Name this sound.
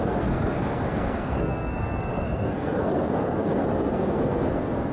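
wind noise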